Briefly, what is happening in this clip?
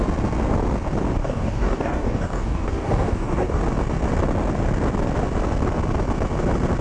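2025 Indian Scout 101's 1250 cc V-twin running on the highway under heavy wind rush.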